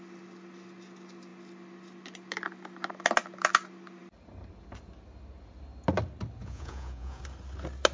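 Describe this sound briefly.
A plastic dough scraper clicking and scraping against a plastic tub as sticky dough is folded and rounded, over a steady hum.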